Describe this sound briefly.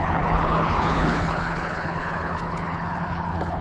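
A pickup truck drives past on the road, its engine and tyre noise slowly fading away.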